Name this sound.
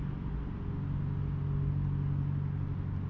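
engine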